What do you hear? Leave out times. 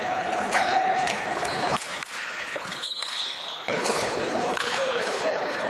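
Indoor hockey play in a reverberant sports hall: players shouting and calling out, over repeated sharp knocks of sticks and ball on the wooden floor and side boards.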